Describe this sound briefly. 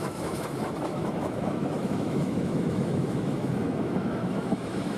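Victorian Railways K-class steam locomotive K183 passing close by with a train of carriages.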